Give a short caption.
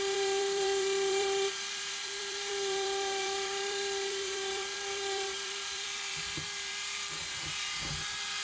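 Dremel rotary tool spinning at speed setting 25 while its bit engraves weathered, cracked wood.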